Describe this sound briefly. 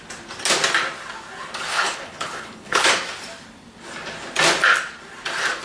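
Rod table hockey game in play: sharp plastic clacks and knocks as the players' rods are pushed and twisted.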